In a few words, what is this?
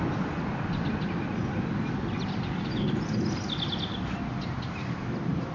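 birds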